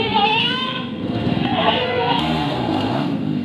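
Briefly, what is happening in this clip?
Motorcycle engine revving up and down repeatedly as riders hold wheelies, with rising and falling swells of engine pitch several times, over the chatter of a crowd.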